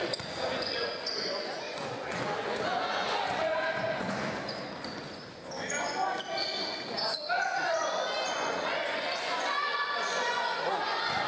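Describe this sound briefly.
Basketball game in a gymnasium: the ball bouncing on the hardwood floor and players' sneakers on the court, with voices calling and shouting throughout, echoing in the large hall.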